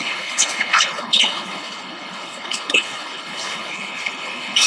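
Monkeys giving short, high squeaks and chirps, scattered about half a dozen times, the loudest about one and a half seconds in, with a faint thin steady high tone near the end.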